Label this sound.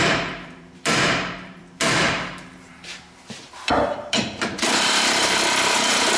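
hammer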